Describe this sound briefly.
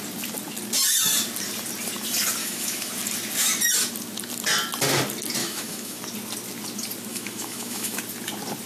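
Cats eating from a plastic bowl at close range: soft chewing and licking. There are a few short louder noises.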